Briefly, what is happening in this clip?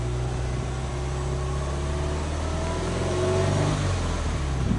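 Subaru Impreza WRX STi's turbocharged flat-four boxer engine, heard at the exhaust, free-revved from idle.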